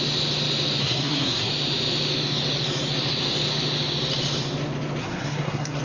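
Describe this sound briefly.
TIG welding arc on steel, hissing steadily over a low machine hum, as segmented press brake die fingers are welded together.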